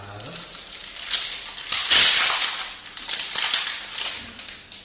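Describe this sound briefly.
A Magic.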